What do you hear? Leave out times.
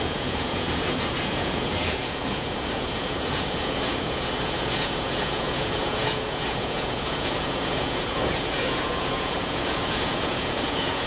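Steam-powered sawmill machinery running steadily, belt-driven from an old locomotive boiler's engine: a continuous mechanical din with a few short clicks and knocks.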